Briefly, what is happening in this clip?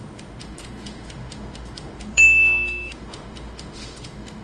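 Steady ticking of a countdown timer.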